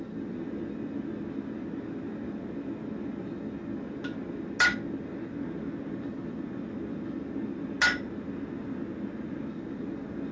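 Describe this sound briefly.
Hammer blows on hot steel over a Hay-Budden anvil, each strike ringing clearly: one blow.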